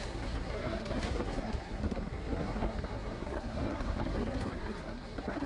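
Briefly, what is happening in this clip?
Wind rushing over the camera microphone and the rolling noise of a mountain bike going down a rough trail, with a few sharp knocks from the bike over bumps.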